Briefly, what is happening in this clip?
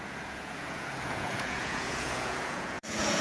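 A motor vehicle passing on the street alongside.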